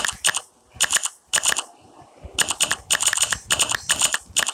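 Taps on a phone's touchscreen keyboard as a text message is typed: sharp, alike clicks in quick runs of two or three, about twenty in all.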